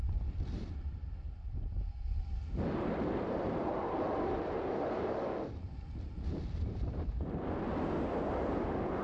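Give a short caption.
Wind buffeting the microphone of an action camera hanging under an ascending weather balloon.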